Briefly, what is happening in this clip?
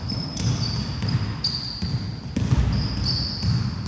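Sneakers squeaking on a wooden basketball court, many short high squeaks one after another, over the repeated low thuds of a basketball being dribbled and feet landing.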